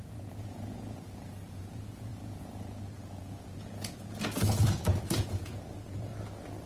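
Scottish Fold kitten purring faintly and steadily. About four and a half seconds in there is a short burst of loud knocks and rustles.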